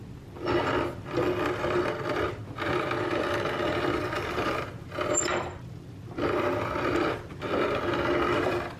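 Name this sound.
rotary cutter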